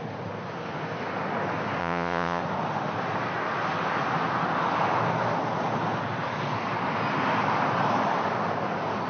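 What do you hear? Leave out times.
Road traffic passing over a steady outdoor rumble, with several slow swells as vehicles go by.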